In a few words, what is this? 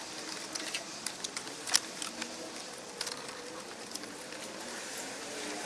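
hand tools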